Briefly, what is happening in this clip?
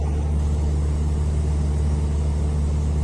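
Cessna 152's four-cylinder Lycoming engine and propeller droning steadily in cruise, heard inside the cabin.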